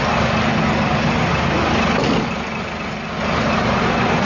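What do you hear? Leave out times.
Motor vehicle engine running at a steady idle, a constant low hum.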